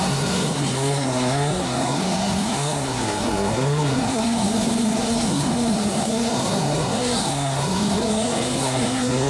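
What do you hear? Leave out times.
Engines running.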